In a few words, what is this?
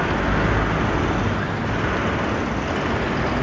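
ambient noise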